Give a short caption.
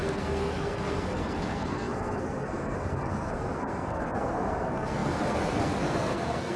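Kuala Lumpur Monorail trains running on the elevated track over city street traffic.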